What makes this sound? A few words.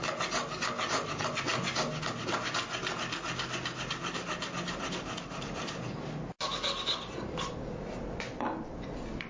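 hand plane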